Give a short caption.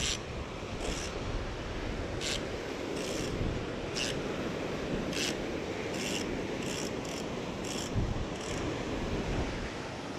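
Surf breaking on the shore and wind buffeting the microphone.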